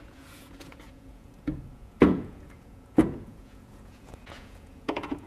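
Handling sounds from a plastic auxiliary fuel tank and its brass fittings being worked by hand: a few sharp knocks about a second apart, the loudest roughly two seconds in, then a quick run of light clicks near the end.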